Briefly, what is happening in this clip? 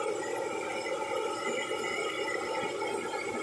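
Vacuum cleaner running steadily, its hose end sucking at a capuchin monkey's lips.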